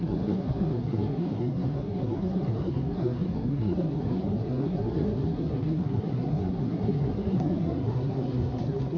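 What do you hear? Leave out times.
Steady cabin noise of an airliner in flight, heard inside the cabin: a constant low rumble of engines and rushing air that does not change.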